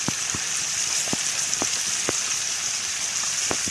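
Trout frying in butter in a pan over a wood campfire: a steady sizzle with scattered sharp pops and crackles.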